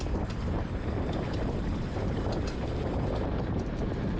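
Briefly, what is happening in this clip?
Wind buffeting the microphone of a camera on a moving mountain bike, a loud steady low rush with scattered short clicks and rattles from the bike.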